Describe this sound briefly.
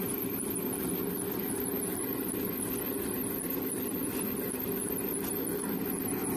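Tubewell pump running, a steady mechanical drone.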